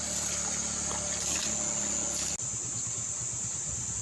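Rice-field ambience with a steady high-pitched insect drone, a couple of brief knocks about one and a half seconds in, and an abrupt change in the background noise a little past halfway.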